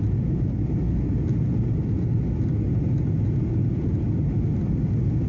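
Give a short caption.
Steady, deep roar of engines and airflow inside the cabin of a Boeing 737-900 with its flaps extended on final approach. The roar carries on through touchdown into the landing roll, by which point the spoilers are raised.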